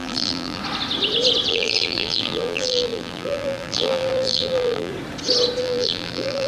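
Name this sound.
songbird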